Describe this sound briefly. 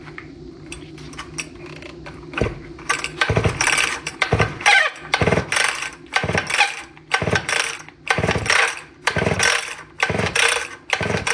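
Sachs Dolmar 133 Super two-stroke chainsaw engine cranked over by repeated pulls on its recoil starter rope, with a compression gauge screwed into the spark plug hole for a compression test.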